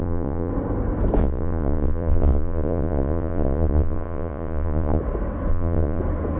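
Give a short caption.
Car driving.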